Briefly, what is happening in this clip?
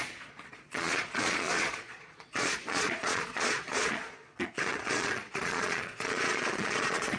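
Cordless impact driver turning a Malco drill-powered crimper along the edge of a galvanized steel duct pipe, hammering in a series of loud bursts with short pauses between them as the pipe end is crimped.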